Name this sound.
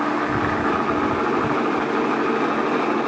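hum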